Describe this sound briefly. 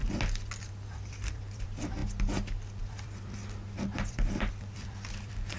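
Irregular rustling, tapping and scraping of card stock being handled and pressed down on a table.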